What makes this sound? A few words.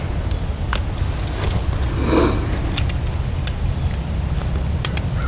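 animal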